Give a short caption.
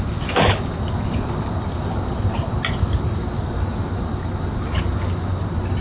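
Night insects, crickets, trilling steadily, with a regularly pulsing higher chirp above the trill. Scattered light clicks and knocks come and go.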